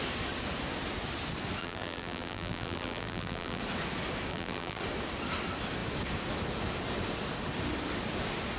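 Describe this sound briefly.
Empty coal hopper cars rolling past on the rails: a steady, even rumbling rush.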